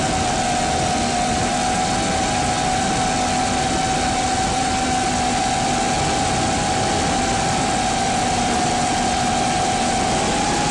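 Cinequeen FPV quadcopter's brushless motors and propellers whining at a steady, held pitch over a rush of air, heard close up through the onboard camera's microphone; the pitch steps up slightly near the end.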